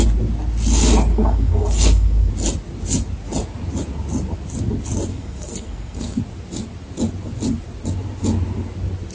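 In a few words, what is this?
safety razor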